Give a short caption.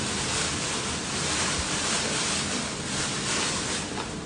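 A person chewing a mouthful of food with the mouth closed: soft, regular mouth noises.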